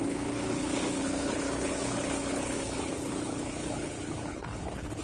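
Gasoline engine of a Kawasaki Mule utility vehicle running steadily while driving, heard from inside the open cab. The engine note eases off briefly near the end.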